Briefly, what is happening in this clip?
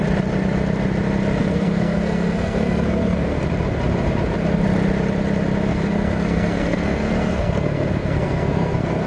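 Quarter midget race car's single-cylinder engine running at speed, heard onboard.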